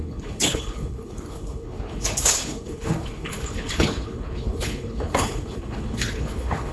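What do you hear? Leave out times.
Close-up wet eating sounds from people eating pounded yam and soup by hand: scattered chewing, lip smacks and sticky clicks.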